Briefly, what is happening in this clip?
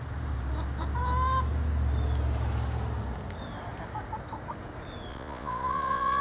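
Backyard hens calling while they forage.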